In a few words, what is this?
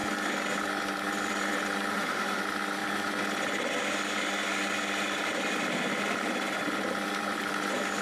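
metal lathe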